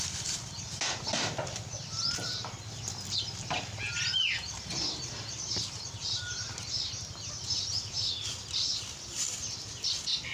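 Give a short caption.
Dry fodder stalks and leaves rustling and crackling as goat kids tug at them, with small birds chirping busily throughout.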